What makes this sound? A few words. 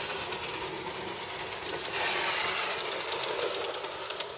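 model steam locomotive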